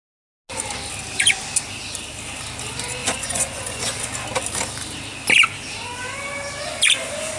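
Budgerigars in a nest box giving a few short, high, squeaky chirps over a faint background, the loudest about five seconds in. The sound starts after a moment of silence.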